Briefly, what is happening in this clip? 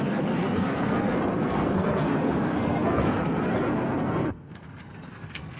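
Tense film score.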